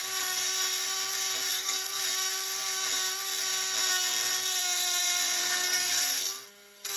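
Electric rotary tool with an abrasive grinding stone grinding down a rusted steel rivet head: a steady high whine over a grinding hiss, which cuts off about six seconds in.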